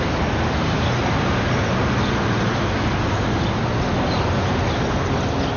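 A steady, low engine rumble, with faint high chirps now and then.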